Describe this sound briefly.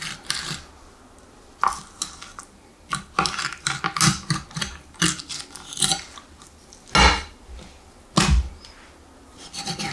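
Kitchen knife filleting a striped beakfish: scraping and rasping comes and goes as the blade works along the backbone and ribs. Several sharp knocks stand out among them.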